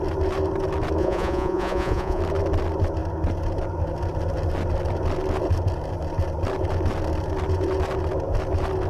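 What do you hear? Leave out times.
Jet ski engine running at a steady speed, a constant drone with a steady hum.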